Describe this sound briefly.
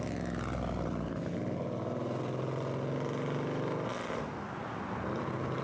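Hot-rodded Ford Falcon's engine running loudly as the car drives past and pulls away.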